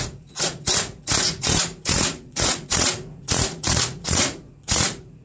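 Hand ratchet with a socket on an extension, turning an exhaust manifold nut down its stud on a cylinder head. Each back-swing gives a quick burst of pawl clicks, about two to three strokes a second, with a short pause near the end.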